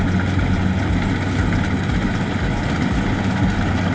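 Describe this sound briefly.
Kubota DC70 combine harvester's diesel engine and machinery running steadily while it cuts rice, a loud, even mechanical drone with a low engine hum and no let-up.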